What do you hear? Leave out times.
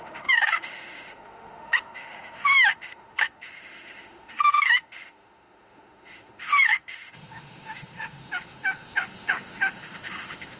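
Friction turkey call worked with a wooden striker, giving short turkey yelps and clucks.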